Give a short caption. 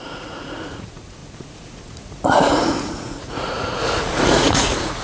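Pine-resin kindling being lit in a campfire lay.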